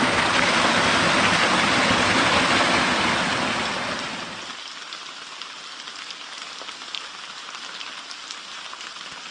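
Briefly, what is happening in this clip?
A small forest stream rushing and splashing over rocks in a steady, loud rush.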